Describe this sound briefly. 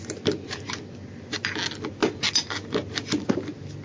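Irregular small metallic clicks and taps of a steel tool rocking the wax actuator side to side inside the bore of a Kugelfischer fuel-injection warm-up regulator, working to break the actuator's seal away from the body.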